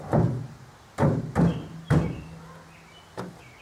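About four heavy knocks as a block of screwed-together lumber is set onto the metal crossbar of a pickup truck rack, with a low ringing from the metal after the last knock and one lighter knock later.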